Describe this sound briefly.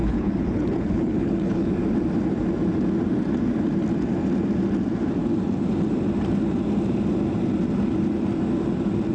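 Steady engine and airflow rumble inside a jet airliner's cabin as it lands, the noise carrying on unbroken through touchdown and the roll along the runway.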